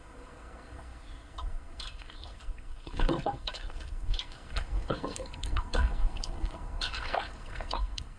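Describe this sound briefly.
Liquid wrung from a cheesecloth bundle trickling and dripping into a bowl of raw chicken pieces.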